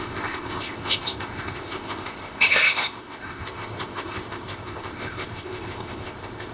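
Electric fan running with a steady hum and a faint rhythmic clicking, the noise loud enough that the fan is switched off soon after. A short, loud scraping rub sounds about three seconds in.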